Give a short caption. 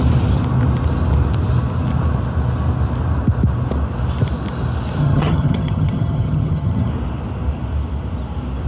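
Wheels of an intermodal freight train's last cars rumbling on the rails and fading steadily as the train moves away.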